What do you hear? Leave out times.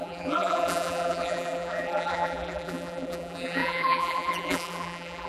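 Badminton players' court shoes squeaking in short chirps on the hall floor, mixed with sharp racket strikes on the shuttlecock, ringing a little in a large hall. Voices are heard in the background.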